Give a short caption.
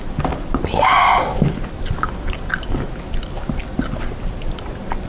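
Close-miked chewing and biting of spicy stir-fried squid and pork belly (osam bulgogi) with glass noodles: wet mouth sounds and many small clicks.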